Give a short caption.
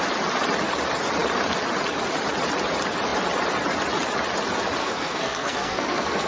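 Steady rain falling on wet, puddled ground: a dense, even patter of drops that holds at one level.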